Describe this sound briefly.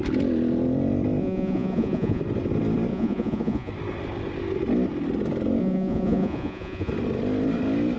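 KTM dirt bike engine pulling under load up a rough dirt trail, the revs rising and falling over and over as the rider works the throttle.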